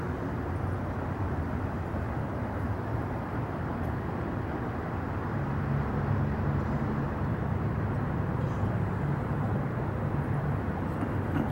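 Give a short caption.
Street traffic.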